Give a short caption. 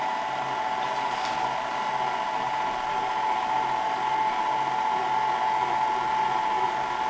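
Electric stand mixer running steadily with its paddle attachment, a constant motor whine as it beats flour into a wet bread dough.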